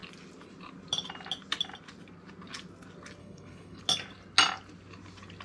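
Metal cutlery clinking against a plate and mussel shells while eating: a cluster of light clicks about half a second in, then two louder, ringing clinks a little after three and a half seconds in as a fork is set down on a small plate.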